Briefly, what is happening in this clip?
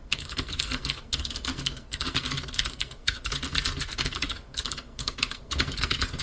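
Computer keyboard being typed on in quick runs of keystrokes.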